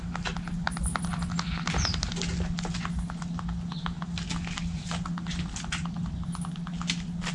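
Chickens pecking at scattered grain: quick, irregular beak taps and scratches, over a steady low hum. A faint short chirp comes about two seconds in.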